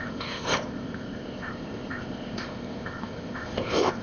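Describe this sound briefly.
Spoon stirring and scraping a cast-iron skillet of simmering cream sauce in four short strokes.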